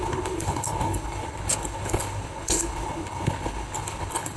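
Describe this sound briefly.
Computer keyboard being typed on.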